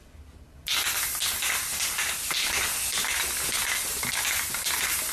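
Aerosol spray paint can spraying with a loud hiss that starts abruptly about a second in, with many brief sharper spurts on top of it.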